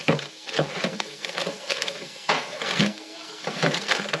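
A plastic zip-top freezer bag crinkling and rustling in irregular crackles as thawed rabbit pieces are worked out of it by hand.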